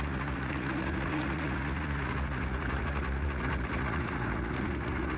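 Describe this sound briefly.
Onboard sound of a Raket 120 single-cylinder two-stroke kart engine at racing speed, its pitch rising and falling again and again as the driver accelerates and lifts for corners, over a steady rush of wind noise.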